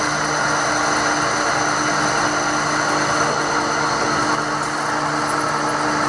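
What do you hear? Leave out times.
Vertical milling machine running steadily, its spinning cutter machining a part clamped in the vise as the table is fed by hand.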